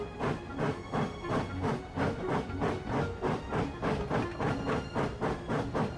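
Steam locomotive chuffing: regular beats of exhaust steam that quicken from about three to about four a second as the engine gathers speed.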